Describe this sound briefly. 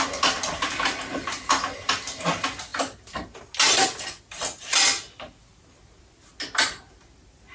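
Cowboy CB-4500 walking-foot sewing machine stitching thick leather.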